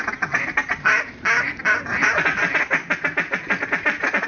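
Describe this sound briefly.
Duck calls blown hard by hunters.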